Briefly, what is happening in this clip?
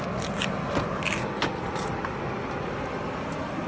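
Car door being opened: a few light clicks.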